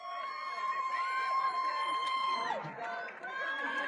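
A spectator's single long, high-pitched cheering yell, held steady for about two and a half seconds and then falling off, over the murmur of a track-side crowd.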